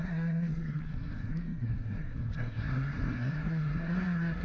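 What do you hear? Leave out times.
Mk3 VW Golf's 1.8-litre 20-valve four-cylinder engine heard from inside the stripped cabin, revving up and falling off again over and over as the driver accelerates and lifts.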